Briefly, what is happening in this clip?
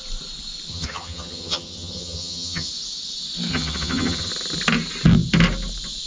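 Steady, high-pitched chorus of insects in the swamp woods.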